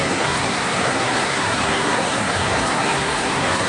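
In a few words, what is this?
rain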